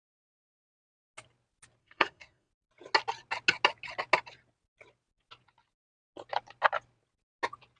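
Eating sounds: sharp clicks and taps in irregular clusters, starting about one and a half seconds in and densest in the middle, from a meal of cooked mangrove clams.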